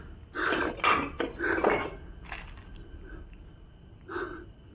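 Footsteps scuffing and crunching over rubble on a concrete floor, with several sharp clinks in the first two seconds and quieter steps after.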